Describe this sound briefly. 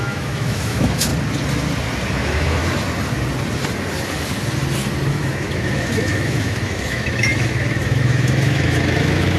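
Steady low hum of road traffic and vehicle engines running, with a few light clicks.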